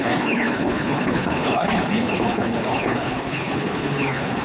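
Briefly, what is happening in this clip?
Bombardier Flexity Outlook low-floor streetcar running under the overhead wire: a steady rumble of wheels on rail with a thin high whine, easing slightly as it draws away.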